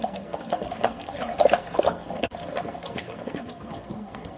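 Bernese Mountain Dog lapping water from a bowl: a quick, irregular run of wet slurps, loudest in the middle, that stops after about three seconds.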